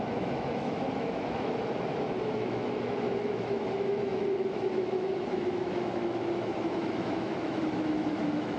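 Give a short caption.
JR East 205-3100 series electric commuter train running into a station and slowing.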